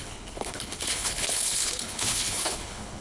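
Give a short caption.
Thin plastic shrink-wrap being peeled and pulled off a smartphone's cardboard box, crinkling and crackling irregularly.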